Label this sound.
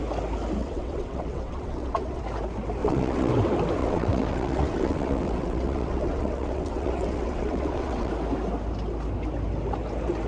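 sea waves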